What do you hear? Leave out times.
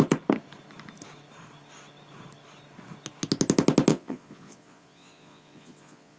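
Hammer striking a screwdriver set against the thin steel shunts of a microwave oven transformer to knock them out from between the windings.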